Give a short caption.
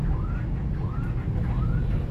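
Vehicle running, a steady low rumble as heard from on board.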